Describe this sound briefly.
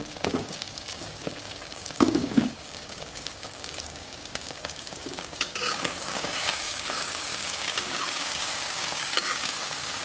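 Eggs, sausage and peppers frying in oil in a black wok.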